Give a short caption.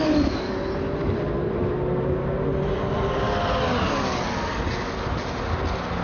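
IMSA prototype and GT race cars passing one after another at full speed, engines loud and continuous, each pitch falling as the car goes by and shifts down for the braking zone.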